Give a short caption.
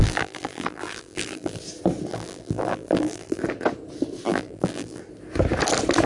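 Pages of a paperback book riffled quickly by hand, in about three bursts of fluttering, rustling paper with sharp knocks and clicks in between.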